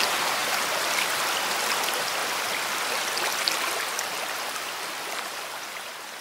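River water rushing over rocks, a steady wash that fades out gradually to silence near the end.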